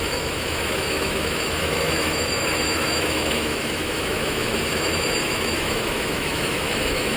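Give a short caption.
Skyartec Wasp V3 electric radio-controlled helicopter hovering, its motor and rotor giving a steady faint whine over an even hiss.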